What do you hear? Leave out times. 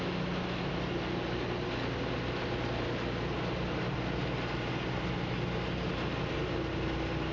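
The Claas Avero 240 combine's 205 hp Perkins diesel engine running steadily.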